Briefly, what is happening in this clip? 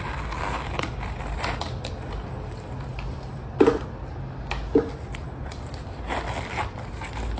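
Soft rustling and scraping as a small quilted leather zip pouch is handled, opened and has a card slid into it, with four sharp clicks spread through. A steady low hum runs underneath.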